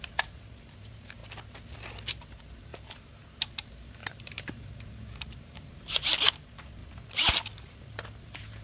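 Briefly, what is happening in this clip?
Scattered clicks, knocks and short scrapes of a Stihl FS85 trimmer's attachment coupling being undone and the shaft and head handled, over a low steady hum.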